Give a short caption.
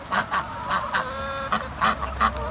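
Flock of hens and ducks calling as they hurry along: short clucks, quacks and honking calls.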